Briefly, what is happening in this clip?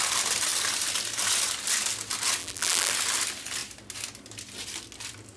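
Crust of a freshly baked sesame-topped flatbread crackling and crunching as hands squeeze and tear it apart, with the baking paper beneath crinkling.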